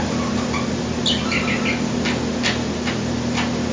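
Timneh African grey parrot making faint sounds: a few short chirps about a second in, then a run of soft clicks at about two to three a second.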